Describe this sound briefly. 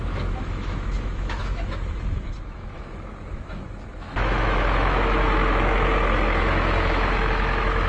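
MTZ-82 tractor's four-cylinder diesel engine running as it tows two trailers of round hay bales past, with clatter from the trailers.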